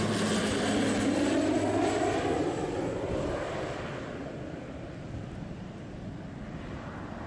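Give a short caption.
Beechcraft Super King Air 350 twin turboprop passing low overhead on its landing approach. A propeller drone with a faint high turbine whine swells, drops in pitch as the aircraft passes, and fades.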